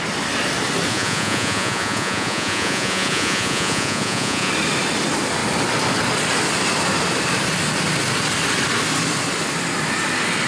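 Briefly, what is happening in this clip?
Steady road traffic noise, a continuous dense rush of passing vehicles.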